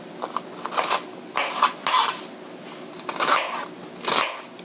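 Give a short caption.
Chef's knife chopping a halved, scored onion into dice on a plastic cutting board.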